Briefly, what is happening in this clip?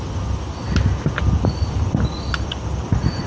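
Silkie chickens and a chipmunk moving in the grass and straw of a pen: scattered light taps and rustles.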